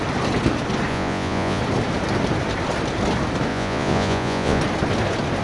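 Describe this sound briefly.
Heavy rain mixed with hailstones pelting down: a loud, steady hiss with many sharp little ticks of hail striking the roofs and street.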